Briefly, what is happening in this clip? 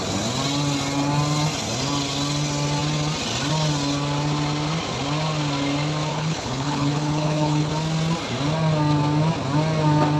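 A homemade engine-driven circular sawmill (gergaji srekel) ripping a mahogany log into planks.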